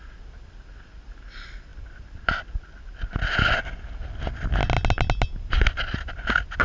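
Mountain bike rolling down a rough dirt trail, with a low wind rumble on the microphone. From about two and a half seconds in it rattles and clatters over the bumps, with the heaviest run of quick knocks around the middle.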